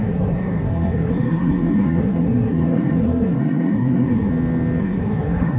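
Steady cabin noise inside an Airbus A321 airliner in flight: the drone of its jet engines and rushing air, with a few steady humming tones running under it.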